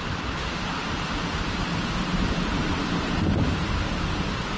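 Steady background hiss, with one brief soft bump about three and a half seconds in as the Allen wrench and hand work against the plastic kayak hull while tightening a light mount.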